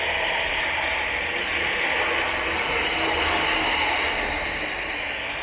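Greater Anglia Class 745 electric multiple unit pulling out of the station past the platform. Wheel-and-rail rumble mixes with a thin, high electric whine. It grows a little louder about halfway through, then eases off near the end as the train draws away.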